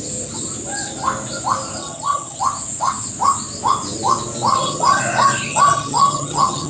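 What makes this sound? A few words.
frog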